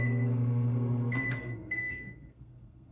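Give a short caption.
Sharp Carousel SMC0710BW 700-watt countertop microwave: a few single high keypad beeps.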